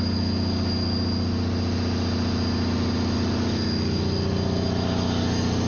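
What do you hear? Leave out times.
John Deere 6068HF485 6.8-litre inline-six turbodiesel engine running at a steady speed, with a faint high whine above the engine note.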